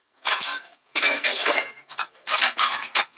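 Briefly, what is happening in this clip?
Stainless steel bowls and plates clattering as they are set and stacked on a wire dish rack.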